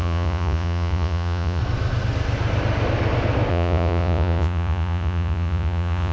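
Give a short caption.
Exhaust of a Triumph Street Twin's 900 cc parallel-twin engine, ridden under way.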